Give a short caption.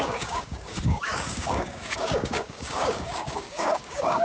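A Rottweiler gripping and tugging on a jute bite pillow, giving short, pitched whines and vocal noises in uneven bursts, with scuffling and rustling of dry leaves underfoot.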